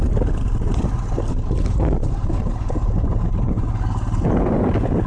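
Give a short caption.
Motorcycle engine running under way on a dirt track, with heavy wind buffeting on the microphone, loud and steady throughout.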